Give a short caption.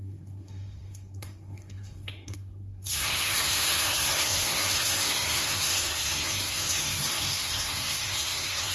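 Marinated chicken chops laid into hot oil in a ridged grill pan.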